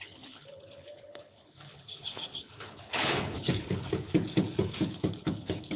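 Rabbits chewing fresh green leaves: rapid, overlapping crunchy chews, several a second, with leaves rustling. The chewing comes in loudly about three seconds in; before that there are only faint rustles and clicks.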